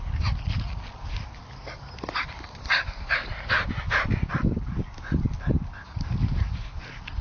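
Bedlington terriers playing close to the microphone, making a quick run of short yips and whines, thickest in the middle.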